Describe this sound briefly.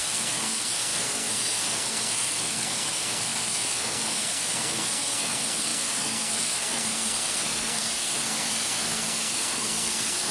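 Flat-pan roaster emptying its load: a steady rushing hiss of small roasted grains pouring from the tilted pan onto a stainless-steel hopper, over a steady motor hum.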